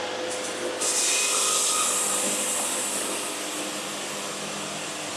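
Wood-Mizer band sawmill running steadily, its band blade sawing through a cant. A brighter hiss from the cut comes in about a second in.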